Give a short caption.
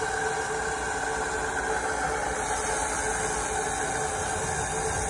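Small electric fluid-extractor pump running steadily with a whine, sucking old power steering fluid out of the reservoir through a plastic tube into a jug.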